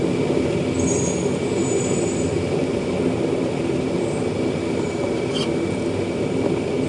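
Steady whir of a hot air rework station blowing, with a faint steady high tone over it; a single light click about five seconds in.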